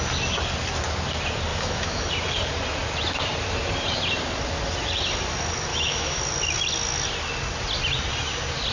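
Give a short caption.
Outdoor summer ambience.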